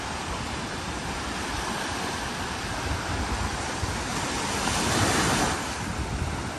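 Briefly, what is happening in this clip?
Sea waves washing onto a sandy beach.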